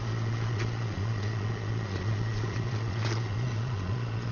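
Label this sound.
furnace motor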